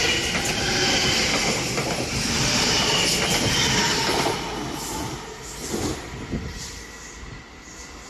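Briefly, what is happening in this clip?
ÖBB Cityjet (Siemens Desiro ML) electric multiple unit passing along a station platform: a rolling rumble with several whining tones that rise and fall.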